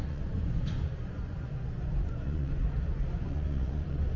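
Steady low rumble of a busy indoor exhibition hall, with faint distant voices and a single click about a second in.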